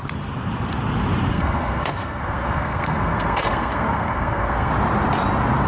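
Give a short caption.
Steady road traffic noise from the dual carriageway. A few sharp clicks and knocks come through it.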